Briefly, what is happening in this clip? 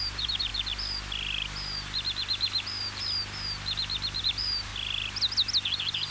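Songbirds singing: a busy, overlapping run of quick high chirps, trills and short falling notes, over a faint steady low hum.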